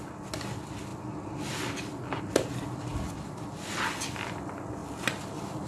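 Soapy sponge squeezed by hand in laundry-liquid suds: wet squelching and the hiss of foam, with a couple of sharp clicks, the loudest about two seconds in.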